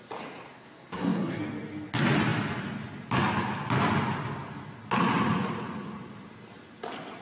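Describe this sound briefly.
A basketball bouncing on a gym floor during shooting practice: about ten sharp bangs at irregular intervals, each ringing on in the echo of the large gym.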